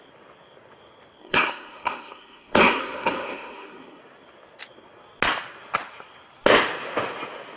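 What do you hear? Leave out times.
A 200-gram consumer fireworks cake firing shot after shot.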